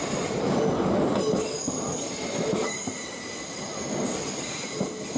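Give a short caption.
LNER Azuma (Hitachi Class 800-series) train pulling slowly into a curved platform: the rumble of the passing carriages is laced with a high wheel squeal that swells and fades as the flanges grind on the curved rail, with a few sharp clicks.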